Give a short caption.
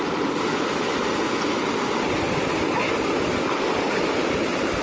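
Steady rushing of a small waterfall and stream pouring into a rock pool, with people's hands splashing the water.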